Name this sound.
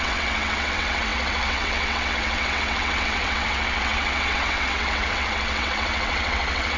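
motorcycle engine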